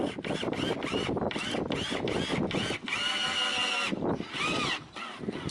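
Power drill driving a screw into a wooden 2x4: the motor whirs in short pulses that rise and fall in pitch, then runs steadily for about a second, then gives one more short burst near the end.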